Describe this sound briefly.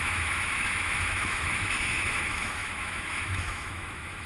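Skis running over snow with a steady rush of wind.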